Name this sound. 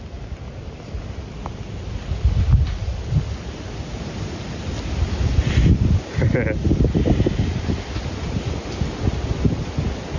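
wind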